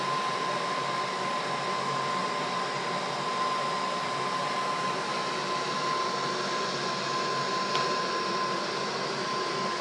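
Seven-nozzle brass gas burner running on HHO gas, hexane and compressed air, with a steady hiss of gas and air rushing through the jets and a thin steady high tone over it. Two faint clicks, one just after the start and one about eight seconds in.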